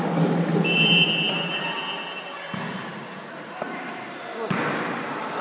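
Volleyball being struck or bouncing on a gym floor, two sharp smacks about three and five seconds in, among children's voices and shouts echoing in a large hall.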